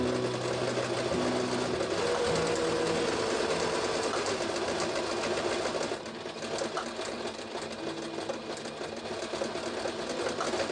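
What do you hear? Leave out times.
Singer Brilliance domestic sewing machine running steadily as it zigzag-stitches through denim along a trouser seam, finishing the raw edge in place of an overlocker.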